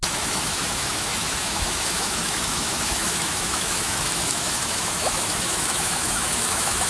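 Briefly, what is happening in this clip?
Shallow mountain stream running over a bed of stones and pebbles: a steady rush and trickle of water.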